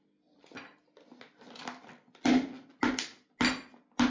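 Hot green chili peppers being packed by hand into a large plastic jar: soft rustling at first, then about five sharp knocks in quick succession from about halfway through as the peppers are pushed down and the jar is handled.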